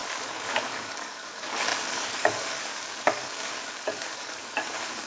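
Lamb, onion and tomato sizzling on full heat in a metal karahi as the meat's released juices cook down, while a spatula stirs and scrapes through it, knocking sharply against the pan about five times.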